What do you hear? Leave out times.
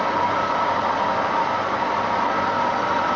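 Durma DCB 560 metal-cutting band saw running and cutting through a metal workpiece under coolant: steady loud machine noise with a few constant whining tones.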